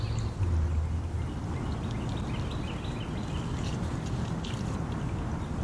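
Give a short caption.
Small creek running over a shallow gravel riffle, a steady rush of water.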